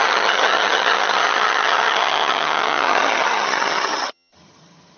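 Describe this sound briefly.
Electric jigsaw running and cutting through a wooden board, a steady dense buzz of motor and reciprocating blade.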